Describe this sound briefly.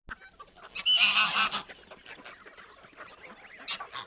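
Mixed farmyard poultry flock calling: geese honking over chickens clucking.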